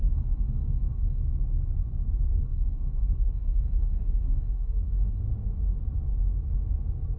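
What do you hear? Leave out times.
Car driving: a steady low engine and road rumble.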